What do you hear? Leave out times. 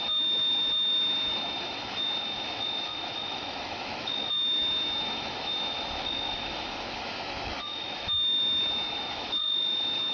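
Stream water rushing steadily over a small stone weir, with a Japanese wind chime (fūrin) ringing at one high pitch almost throughout, broken by a few short gaps.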